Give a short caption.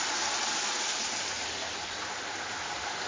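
Water cascading down a man-made rock waterfall and splashing into its pool.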